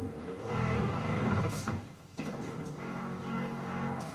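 Stepper motor driving a table saw's blade-tilt mechanism through 3D-printed plastic gears, a steady motor whine that stops for a moment about two seconds in and then runs again. The stepper driver is underpowered for the load, in the builder's view.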